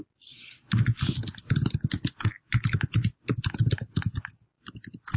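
Typing on a computer keyboard: a fast run of short key clicks, a username and then a password being entered, thinning briefly near the end before a last flurry of keystrokes.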